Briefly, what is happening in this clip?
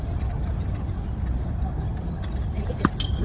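Tennis ball struck by a racket during a rally.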